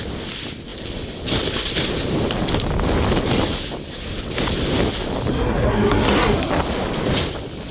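Wind rushing over a helmet-mounted action camera's microphone as the skier descends through powder, a loud low rumble that swells and eases every couple of seconds.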